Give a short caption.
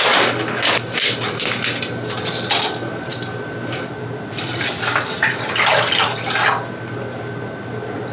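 Liquid poured in several short splashes into a stainless steel tray of marinade (soy sauce over ginger, green onion and Sichuan pepper).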